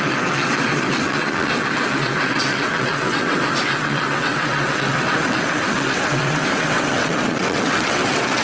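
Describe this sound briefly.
HO scale Märklin model trains running on the layout's track: a steady rolling rumble of wheels and motors, with a few light clicks of wheels over the rails.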